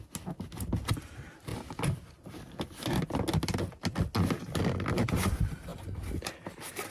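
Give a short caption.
Plastic interior pillar trim panel being pulled free by hand: scattered clicks and knocks of plastic and its clips, with rustling and scraping of handling.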